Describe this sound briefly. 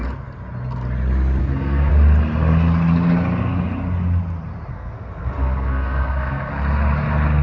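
Diesel engine of a custom straight-piped Peterbilt 379 running loud, its pitch rising and falling several times.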